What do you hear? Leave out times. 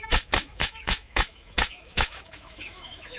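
Pneumatic upholstery staple gun firing staples through leatherette into a wooden sofa frame.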